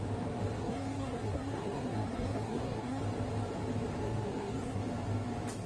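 Fume exhaust blower of an automated welding station running steadily with a low hum. There is one sharp click near the end.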